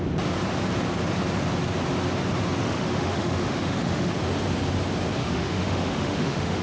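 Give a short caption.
Steady rushing outdoor city ambience with wind on the microphone and a low, steady hum underneath.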